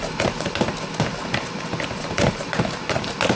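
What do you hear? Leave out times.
Wire potato masher pounding mashed potatoes in a plastic bowl.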